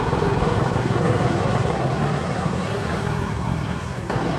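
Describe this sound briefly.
Ride-on lawn tractor engine running steadily at idle, just started with the key.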